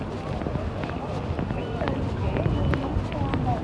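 Busy city street ambience: passers-by talking in the background, footsteps on pavement and a steady low traffic rumble.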